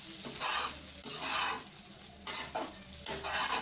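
A spatula stirring and turning poha (flattened rice) in a frying pan on a low gas flame. Scraping strokes are broken by a few sharp knocks of the spatula against the pan.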